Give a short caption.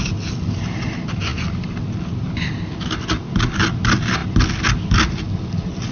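Hand scraping and rubbing at a wet, dissolving dig-kit block in a glass baking dish of water.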